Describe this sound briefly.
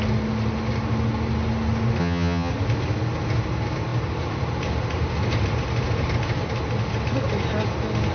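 Transit bus engine and driveline running while the bus is under way, heard from inside. A steady low drone sits under a whine that rises and drops back several times, holds a level pitch for a while.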